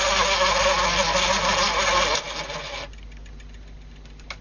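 Walter 101 reel-to-reel tape recorder running with a loud, steady, crackly noise that cuts off suddenly about two and a half seconds in, followed by a single click near the end.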